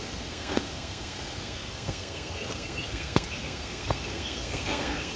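Hiker's footsteps on a forest trail: irregular soft steps and small snaps, roughly one a second, over a steady outdoor hiss.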